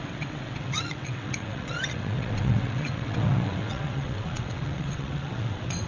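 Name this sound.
metal parts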